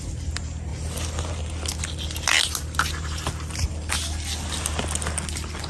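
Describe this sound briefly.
Dry bamboo leaf litter crackling and crunching under a gloved hand as young bamboo shoots are snapped off at the base.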